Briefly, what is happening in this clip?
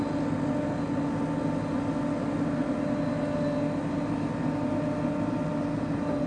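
A JCB 3DX Super backhoe loader's diesel engine running steadily with a whining tone while the backhoe works.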